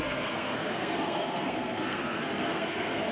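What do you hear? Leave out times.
Gas blowtorch roaring steadily as its flame is played onto lumps of charcoal to light them.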